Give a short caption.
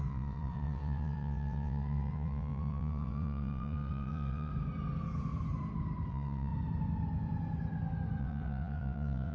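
Fire truck siren in a slow wail: its pitch falls, climbs again.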